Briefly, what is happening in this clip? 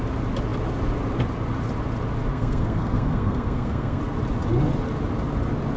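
1994 Acura Vigor's 2.5-litre inline-five engine running steadily at cruise, heard from inside the cabin along with tyre noise on a wet road.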